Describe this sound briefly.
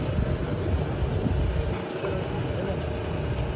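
Busy roadside street ambience: a steady low rumble of vehicle engines and traffic under indistinct voices.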